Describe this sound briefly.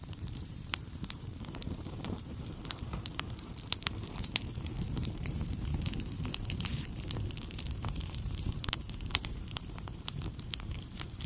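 Wood campfire of split logs and twigs crackling and popping, with many sharp, irregular snaps over a low rumble underneath.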